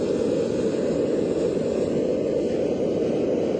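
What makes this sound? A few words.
balloon burner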